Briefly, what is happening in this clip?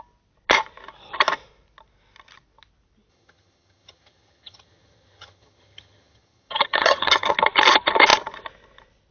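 Airsoft rifle firing in rapid bursts of sharp clicking shots, with a few single shots between.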